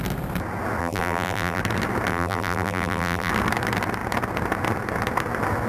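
Bridge demolition charges going off in rapid succession: a dense run of sharp cracks over a steady rumble.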